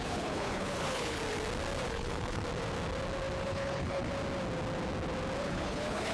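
Multirotor drone's electric motors and propellers whining loudly, over wind hiss on the onboard microphone. The pitch rises just after the start, dips, holds steady, then rises again near the end as the throttle changes.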